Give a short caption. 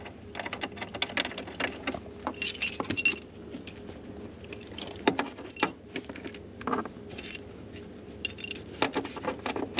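Irregular clinking and rattling of a six-point racing harness's metal end fittings and brackets as they are handled and worked around the seat mount, in several bunches of quick clicks.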